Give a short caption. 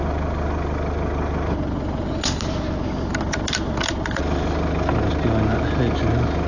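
Vehicle engine idling steadily under rifle fire from the vehicle.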